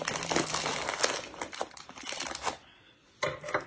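Plastic food packet crinkling as it is handled, a dense crackle that thins out after about two and a half seconds.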